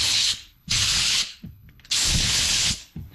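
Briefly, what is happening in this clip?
Aerosol cleaner sprayed through a thin straw into the passages of a Honda GCV160 carburetor, flushing the clogged main jet and emulsion tube. It comes as a string of short hissing squirts.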